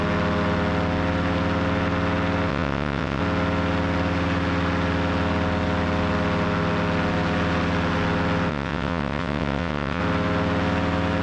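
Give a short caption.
An engine running at a constant speed: a steady, unchanging droning hum.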